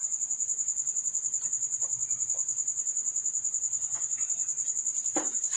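A cricket chirping: a steady high-pitched trill in rapid, even pulses that keeps going without a break.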